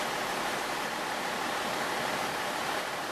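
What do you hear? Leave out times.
Steady rushing outdoor noise.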